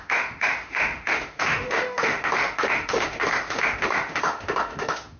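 Hand clapping in a steady, even rhythm, about three claps a second, applauding a draft pick just announced; it stops near the end.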